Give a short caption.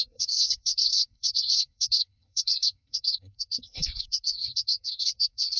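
Common myna nestlings begging for food.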